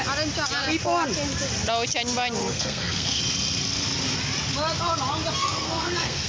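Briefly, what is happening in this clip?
Market chatter: several people talking in Khmer over a steady low rumble of street traffic and motorbikes.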